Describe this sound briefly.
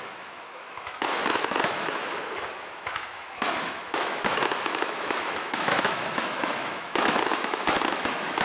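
Aerial fireworks display.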